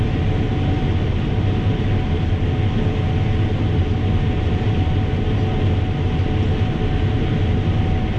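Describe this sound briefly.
Gleaner S97 combine running steadily while it unloads corn through its auger into a grain cart.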